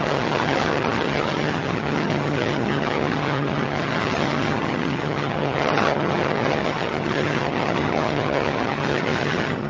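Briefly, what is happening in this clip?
Loud, steady wind rush buffeting the microphone of a motorcycle riding at speed, with the bike's running and road noise mixed in.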